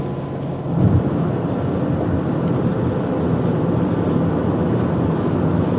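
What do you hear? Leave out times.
Road and wind noise of a car moving at highway speed, heard from inside the car, with a steady low engine and tyre hum.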